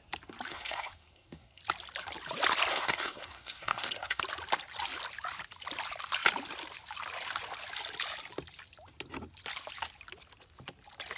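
Pond water sloshing and splashing in a plastic tub as it is dipped, swished about and rinsed clean by hand, in irregular bursts that start about half a second in and ease near the end.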